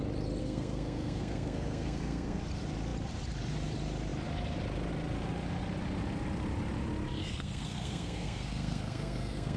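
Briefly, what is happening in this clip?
9 hp gas racing kart engine running hard on track, its pitch rising and falling over and over as it accelerates and lifts off through the corners.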